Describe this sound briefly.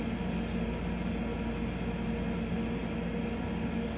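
A steady mechanical hum that does not change, with a few faint clicks.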